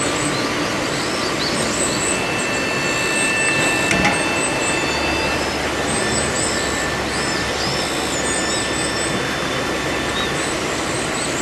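Steady rushing outdoor background noise. Over it, faint high-pitched bird chirps come in short clusters of a few notes, repeating every couple of seconds, and a single sharp click falls about four seconds in.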